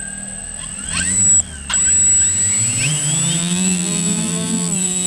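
Drone's propeller motors whining and humming as it spins up and lifts off, the hum rising in pitch about two and a half seconds in and then holding steady.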